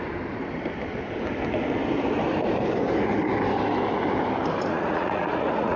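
2018 RadRover electric fat-tyre bike riding on pavement: wind rush and tyre noise that slowly grow louder. Near the end a whine from the rear hub motor rises in pitch as the bike speeds up.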